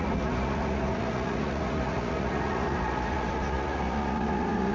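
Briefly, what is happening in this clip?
Seibu 2000-series electric train, set 2085F, heard from on board while running: a steady rolling noise with a traction-motor whine that holds several pitches, shifting slightly now and then.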